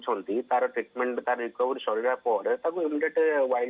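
Speech only: a man talking without pause, his voice thin and narrow-band as if over a phone line.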